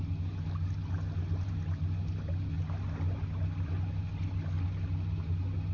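Floodwater sloshing and trickling as a person wades knee-deep in it, over the steady hum of an idling car engine.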